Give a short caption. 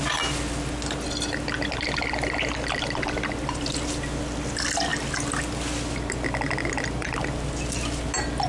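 Cocktail preparation at a bar: liquid poured and dripping into glassware, with glass and bar tools clinking now and then.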